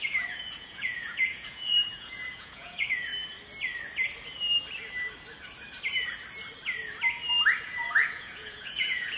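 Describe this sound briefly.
Rainforest birds calling over and over with short sweeping whistles that come in clusters.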